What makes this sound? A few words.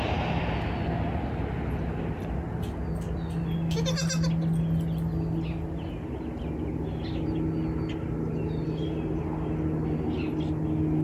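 goat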